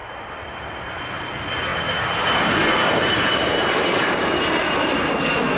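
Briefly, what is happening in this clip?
Airbus A320-family twin-jet airliner at takeoff power, lifting off and climbing out past.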